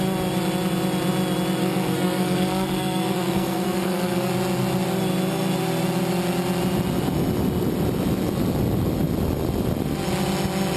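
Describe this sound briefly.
DJI Phantom 2 quadcopter's motors and propellers buzzing steadily, as heard by the camera riding on the drone itself.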